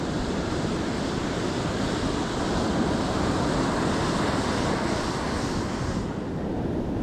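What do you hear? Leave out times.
Ocean surf washing onto a beach, with wind rumbling on the microphone.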